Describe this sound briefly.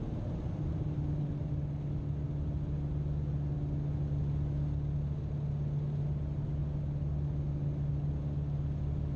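Citabria's four-cylinder Lycoming engine and propeller running steadily in flight, a loud, even drone with small shifts in pitch.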